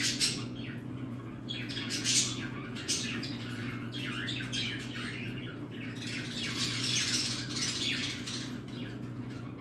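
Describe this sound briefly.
Budgerigars chirping.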